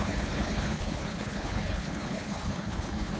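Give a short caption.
The supercharged 5.4-litre V8 of a 2003 Ford SVT Lightning idling steadily.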